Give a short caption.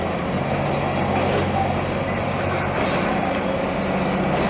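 KiHa 261 series diesel express railcar running at speed, heard from the front of the leading car: a steady diesel engine drone under the clack of wheels over rail joints.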